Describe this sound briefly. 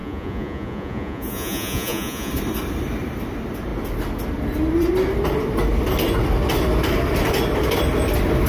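New York City Subway train pulling away from an elevated platform.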